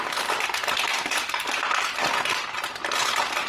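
Plastic wrapper of a roasted seaweed snack packet crinkling and crackling in a dense, irregular stream as it is worked open by hand.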